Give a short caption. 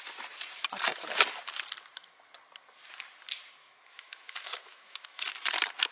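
Rustling and clicking as camp cooking gear is handled and taken out of a plastic case.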